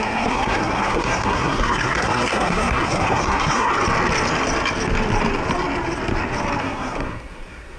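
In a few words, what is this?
model tram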